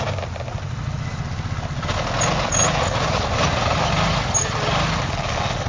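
Engine of the Stompertech ATRV, a homemade tracked ice-fishing vehicle, running with a steady low drone as it drives slowly over the snow.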